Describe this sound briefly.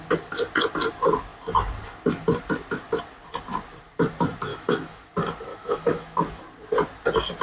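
A stiff brush scrubbing a switch-mode power-supply circuit board clean.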